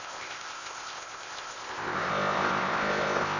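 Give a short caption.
Steady rain falling on leafy plants, an even hiss of drops. Its loudness steps suddenly up and down a few times, quieter stretches alternating with louder ones.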